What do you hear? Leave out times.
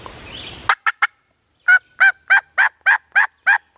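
Turkey yelping: several single clucks.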